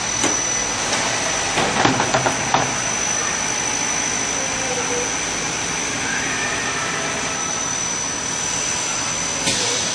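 Spiral paper core making machine running steadily: an even mechanical whirring hiss with a constant high whine, and a quick run of sharp clicks about one and a half to two and a half seconds in.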